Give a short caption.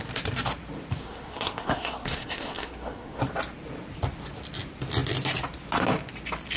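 Hands pressing and adjusting small susukkang (craft pith stick) pieces stuck on paper.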